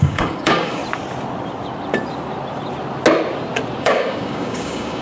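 Flashing being handled and pressed onto plywood sheathing: a handful of separate sharp taps and clicks. The loudest come about half a second in, a little over two and a half seconds in, and about three and a half seconds in.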